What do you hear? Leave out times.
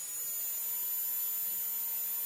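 Electric belt sander, turned upside down, running steadily with a high whine while a wooden transom knee is pressed against the belt to sand off saw marks and chamfer its edges.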